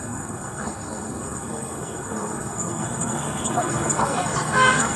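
Insects in the roadside vegetation keep up a steady high-pitched drone, joined about halfway through by a short chirp repeating about twice a second. A brief call is heard near the end.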